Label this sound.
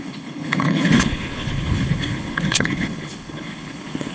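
fish splash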